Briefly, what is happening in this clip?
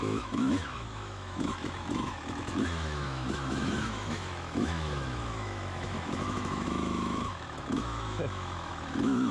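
1999 Honda CR250R two-stroke single-cylinder dirt bike engine being ridden off-road, revving up and falling back again and again as the throttle is worked.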